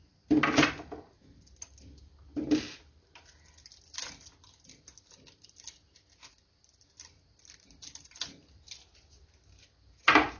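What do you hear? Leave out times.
Hands handling a small circuit board and a heatshrink tube: scattered light clicks and rustles.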